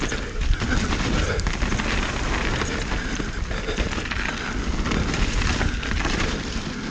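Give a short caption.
Mountain bike on 29-inch Maxxis Assegai tyres rolling fast down a dirt trail: a steady rush of tyre and wind noise with rattles from the bike. A few sharp knocks stand out.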